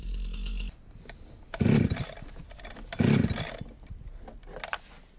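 A chainsaw idling briefly, then two sharp pulls on a chainsaw's starter cord about a second and a half apart, each a short loud whirring rasp, without the engine settling into a run.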